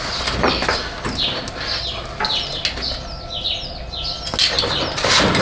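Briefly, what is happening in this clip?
Small birds chirping repeatedly in short falling notes, with a few sharp knocks and clanks.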